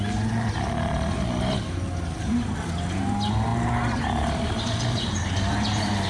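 Low, drawn-out animal vocalizing in three long stretches with short breaks, with a higher wavering whine over it in places.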